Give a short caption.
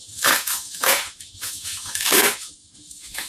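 Plastic bubble wrap crinkling and tearing as it is cut with a folding knife and pulled away from a small box, in an irregular stream of rustles and sharp crackles.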